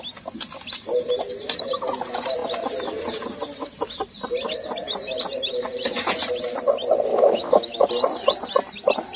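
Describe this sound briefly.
Broody village hen clucking softly and almost continuously to her newly hatched chicks.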